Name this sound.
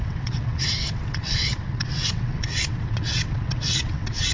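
ferro rod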